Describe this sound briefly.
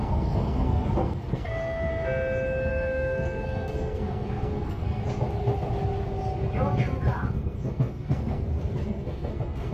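Inside a Singapore MRT train on an elevated track: the steady rumble of wheels on rail with the whine of the electric motors.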